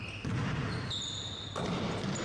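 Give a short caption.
Basketball game sounds in a large gym: sneakers squeaking in short, high-pitched chirps on the court floor, many times over, with the ball bouncing and thudding.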